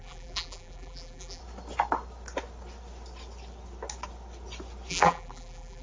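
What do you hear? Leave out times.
Scattered light clicks and taps from kittens at play.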